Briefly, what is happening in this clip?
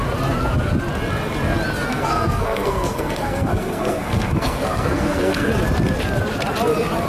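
A siren in a slow wail.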